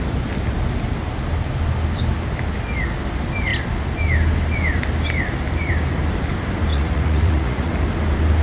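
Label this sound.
bird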